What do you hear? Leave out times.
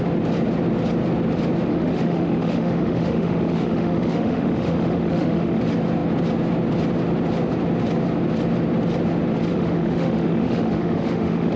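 1932 Burmeister & Wain double-acting two-stroke marine-type diesel engine running steadily: a loud, even, pulsing mechanical clatter over a steady low hum.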